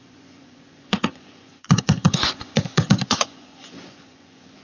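Typing on a computer keyboard to log in: two clicks about a second in, then a quick run of about a dozen keystrokes between two and three and a half seconds in as the password is entered.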